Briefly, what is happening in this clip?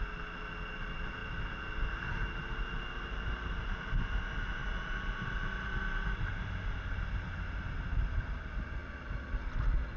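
Yamaha Tracer 900's three-cylinder engine running on the road, mixed with heavy wind rush on the microphone, the engine tone easing as the bike slows. Two sharp knocks stand out.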